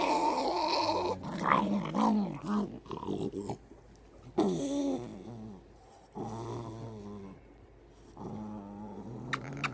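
Wire-coated terrier growling and grumbling in about five drawn-out, wavering growls with short pauses between them, a moody dog's grumble of protest while being hugged and kissed.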